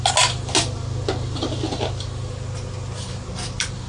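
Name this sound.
ladle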